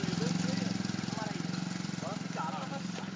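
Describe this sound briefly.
Indistinct voices of several people talking outdoors over a steady low hum.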